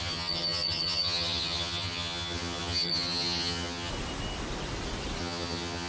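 Birds chirping: a quick run of high notes about half a second in and another high call about three seconds in, over a steady hiss of outdoor ambience.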